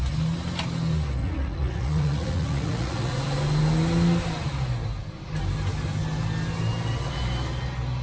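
Unimog truck engine heard from inside the cab while driving, its pitch rising as it pulls, dropping sharply about four and a half seconds in, then running fairly steady.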